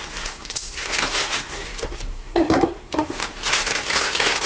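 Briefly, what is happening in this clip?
A plastic carrier bag rustling and crinkling as it is pulled over and handled around a stainless-steel Grainfather malt pipe to empty out the spent grain, with a few metallic knocks and clanks from the pipe.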